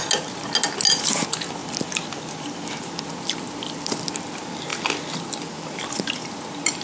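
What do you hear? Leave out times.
Close-up chewing and crunching of fried salted egg chicken wings.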